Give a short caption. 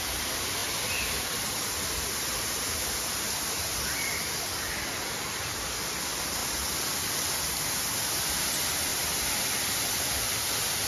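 Man-made waterfall pouring down rockwork into a pool: a steady rush of falling water.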